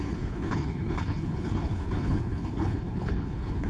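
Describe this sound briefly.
A freight train of covered hopper cars rolling past: a steady heavy rumble with wheels clacking irregularly over rail joints, and a few short high wheel squeals.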